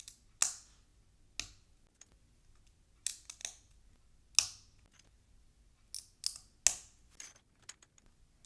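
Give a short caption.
Plastic LEGO bricks being pressed together and handled: irregular sharp clicks as pieces snap onto studs, with fainter handling rustle between.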